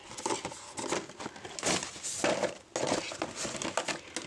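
Gift packaging being handled: plastic crinkling and cardboard boxes rustling and knocking, with irregular crackles and clicks.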